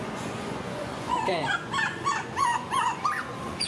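An animal's high-pitched cries: a run of about seven short calls, each gliding up and down, over a steady background hum.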